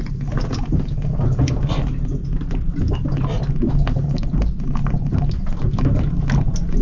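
Irregular small metallic clicks and knocks as the cover plate of a Yanmar raw-water cooling pump is worked loose and lifted off the pump body to get at the impeller, over a steady low hum.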